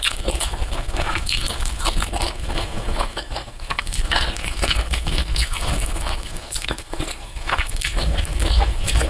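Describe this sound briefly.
Close-miked eating of fried instant noodles with sardines and raw chillies: wet chewing, biting and crunching with crisp mouth clicks and smacks.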